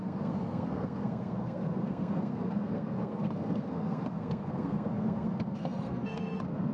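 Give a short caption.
Steady rumble of a 7¼ inch gauge miniature steam train running along its track, heard from the passenger carriages.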